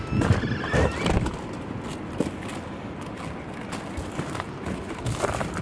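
Footsteps crunching on ice-crusted snow, thickest in the first second or so and again near the end, over wind buffeting the microphone.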